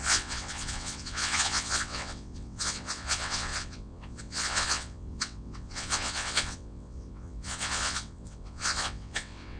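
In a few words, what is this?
baking paper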